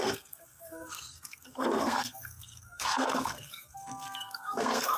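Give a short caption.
Ladle stirring and scooping through a pot of vegetable broth.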